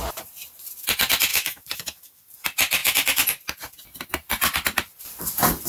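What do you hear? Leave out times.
Handling and a long screwdriver working on a removed BMW diesel EGR valve on a metal-topped bench.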